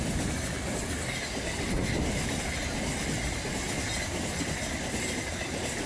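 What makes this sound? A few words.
freight train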